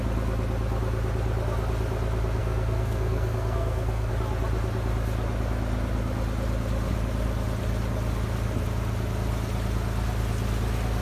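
Fishing boat's engine running steadily under way: a constant, loud low drone.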